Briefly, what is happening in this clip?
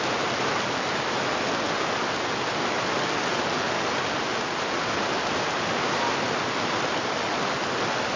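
Heavy rain falling steadily on a wet paved parade ground, an even, unbroken hiss.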